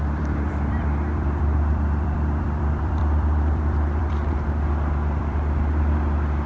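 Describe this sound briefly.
McLaren MP4-12C's twin-turbo V8 running at a steady cruise, a low even drone with road and tyre noise over it.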